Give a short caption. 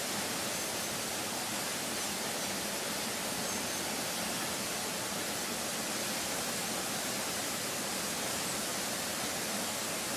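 The Rio Celeste waterfall plunging into its pool: a steady, unbroken rush of falling water.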